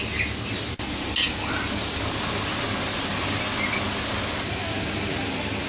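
Crickets chirping steadily in a continuous high-pitched drone, with one sharp click about one and a half seconds in.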